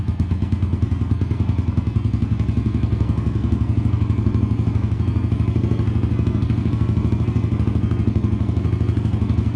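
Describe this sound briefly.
Cold 2019 Yamaha TT-R 110's single-cylinder four-stroke, fitted with an FMF PowerCore 4 exhaust, idling high and even on choke.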